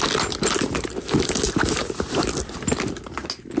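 Hand rummaging in an empty fabric-lined leather handbag and shifting the bag about: a quick run of crinkly rustles and small clicks in the first two seconds, then sparser handling noise.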